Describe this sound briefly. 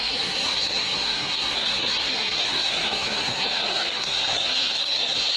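Model railway train running on its track: a steady rushing rumble of wheels on rail and motor that starts abruptly.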